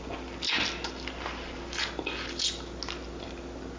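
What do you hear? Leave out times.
Close-up eating of snow crab legs: the shells are cracked and pulled apart by hand, with about ten short sharp snaps at irregular intervals among chewing and lip-smacking.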